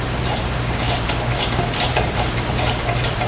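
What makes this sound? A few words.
hand tool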